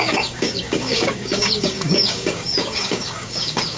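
Native chickens clucking, with a rapid run of short, high chirps that fall in pitch throughout.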